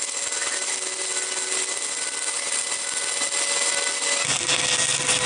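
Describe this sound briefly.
Stick welding arc from an HTP Inverarc 200 TLP inverter welder burning a 7018 rod in pulse-stick mode.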